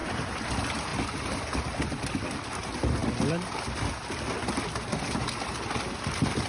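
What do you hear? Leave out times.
Steady water splashing and churning as milkfish thrash in a seine net hauled through shallow pond water, with many small splashes throughout.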